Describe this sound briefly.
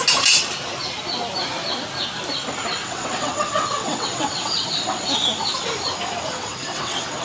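Hens clucking in the background.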